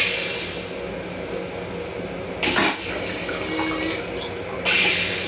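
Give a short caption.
Train restroom toilet with a stainless-steel bowl being flushed.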